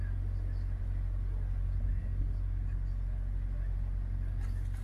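Narrowboat's diesel engine running steadily under way, a deep even hum.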